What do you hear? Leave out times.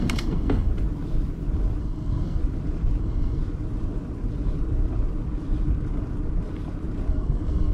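Wind rumbling on the microphone of a camera riding on a moving bicycle, over steady road and tyre noise.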